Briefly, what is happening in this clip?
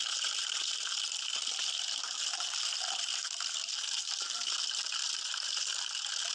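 Water running or gushing steadily, with scattered small clicks and rattles.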